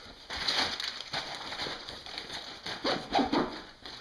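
Hands rubbing and handling the nylon fabric and webbing of a tactical backpack, an irregular rustling and scraping that gets louder about three seconds in.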